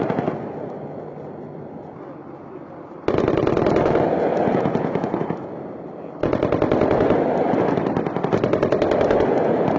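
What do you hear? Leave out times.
Steady drone of an AH-64 Apache helicopter.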